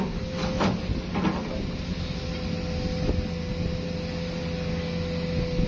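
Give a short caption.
Mobile crane engines running steadily under load.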